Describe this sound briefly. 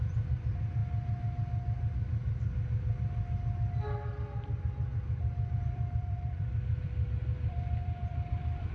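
GE CC 206 diesel-electric locomotive running with a deep steady rumble as it shunts a train of stainless-steel carriages.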